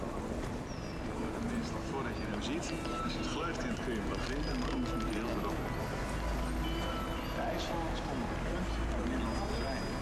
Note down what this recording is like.
starting from the staircases of the underground railway platform, to the arrival hall. exit outside on to the square and heading into the direction of the bus stops & taxistands.